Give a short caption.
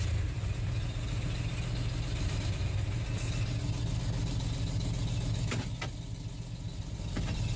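1974 Ford F100's 360 V8 engine running steadily while the truck is driven slowly, heard from inside the cab.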